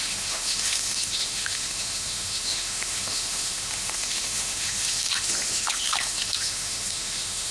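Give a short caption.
Wetland ambience.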